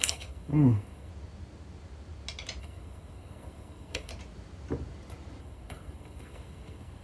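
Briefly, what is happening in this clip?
Scattered light clicks and taps of small parts being worked by hand into place on the clutch side of a Stihl 029 chainsaw while the oil pump drive is fitted, over a low steady hum.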